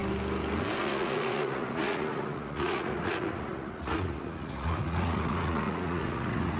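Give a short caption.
Monster truck's supercharged V8 engine revving hard.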